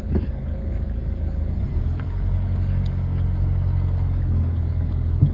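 A Dacia car's engine running steadily, heard from inside the cabin while the car is driven slowly, growing a little louder about one and a half seconds in.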